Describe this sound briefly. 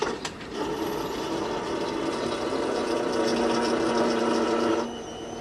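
Amtrak passenger cars rolling past at speed, with wheels rumbling and clicking over the rail joints.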